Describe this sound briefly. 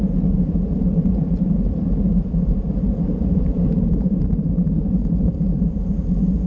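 Steady low rumble of wind and road noise from a bicycle ridden at race speed.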